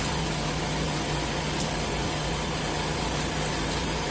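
Steady machine hum with a constant low drone, holding at the same level throughout.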